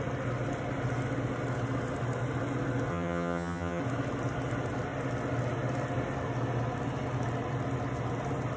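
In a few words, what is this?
blender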